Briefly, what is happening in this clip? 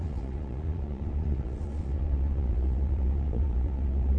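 Car driving slowly, heard from inside the cabin: a steady low rumble of engine and tyres, with a few faint clicks and knocks.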